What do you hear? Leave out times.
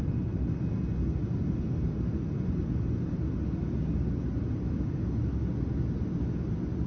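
Steady low cabin roar inside a Boeing 787-9 Dreamliner in flight, the jet engines and rushing air around the fuselage heard from a passenger seat.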